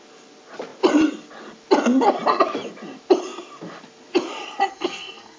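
A person coughing hard and repeatedly in several fits, starting about half a second in.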